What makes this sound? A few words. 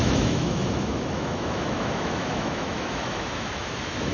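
sea waves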